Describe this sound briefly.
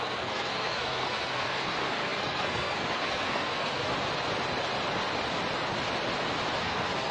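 Steady rush of wind noise on an action camera's microphone on a motorcycle moving at road speed. The hiss stays even and unbroken throughout and masks the engine.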